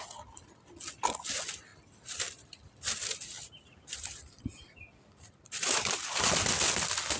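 A kingfisher flapping its wings on dry pine-needle litter, making short bursts of crackling rustle, with a longer, louder spell of flapping near the end.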